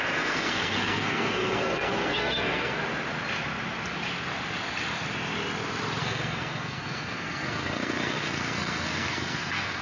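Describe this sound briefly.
Steady city street traffic: cars, jeepneys and motorcycles running past, with engine hum and tyre noise swelling slightly as vehicles go by.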